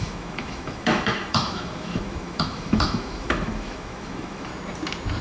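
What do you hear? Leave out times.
Scattered sharp clicks and taps of hand tools being handled and set down on a work board: a soldering iron and a pair of scissors.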